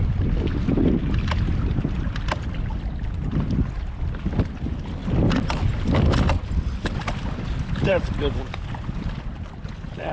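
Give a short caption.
Strong wind buffeting the microphone, rising and falling in gusts, with choppy water slapping against a kayak's hull in short splashes.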